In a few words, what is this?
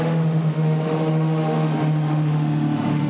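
car engine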